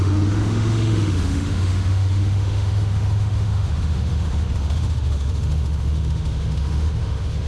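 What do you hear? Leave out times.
Low, steady rumble of hot rod engines as cars drive out of the show.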